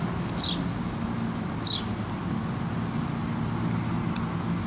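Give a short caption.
Tortoise biting and chewing a dandelion flower, heard as a few faint clicks.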